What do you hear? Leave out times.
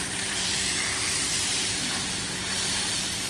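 Motorized rug-cleaning equipment running steadily: a constant motor hum under an even hiss.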